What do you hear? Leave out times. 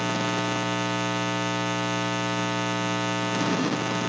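Steady electrical mains hum, a buzz with many overtones over light hiss.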